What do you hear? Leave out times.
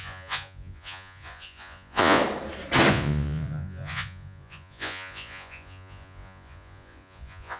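Winchester Model 1892 lever-action rifle in .44-40 firing black powder handloads: five shots, each ringing out as it fades, the last two close together. Lighter clacks of the lever being worked come between shots.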